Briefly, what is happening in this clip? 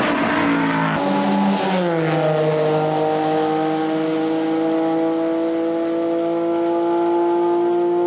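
Porsche 996 GT3 RS and RSR race cars' 3.6-litre flat-six engines at full racing pitch.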